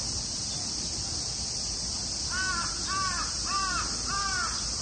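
A crow cawing four times in quick succession, each caw rising and falling in pitch, over a steady high-pitched hiss of insects.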